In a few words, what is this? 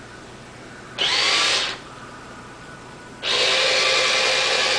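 toy motor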